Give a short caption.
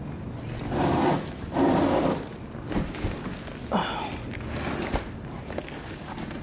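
Handling noise of a large cardboard box being lifted and carried.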